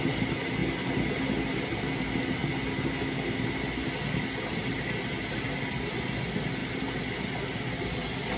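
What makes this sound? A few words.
water tap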